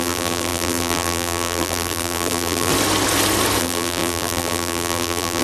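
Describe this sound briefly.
Pork and eggplant in a shrimp-paste sauce simmering in a frying pan: a steady bubbling, sizzling hiss, with a steady low hum underneath.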